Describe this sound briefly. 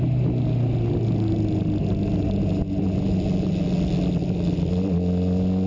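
Sport motorcycle engine running under the rider while riding in traffic. Its pitch sinks early on.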